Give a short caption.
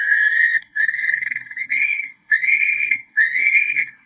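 Recorded long-billed curlew calls.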